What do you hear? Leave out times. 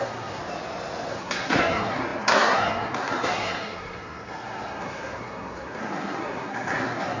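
Skateboards on a concrete skatepark floor.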